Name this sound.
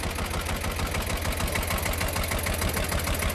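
boat engine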